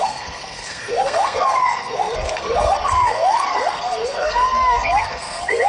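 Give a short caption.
Gibbons calling.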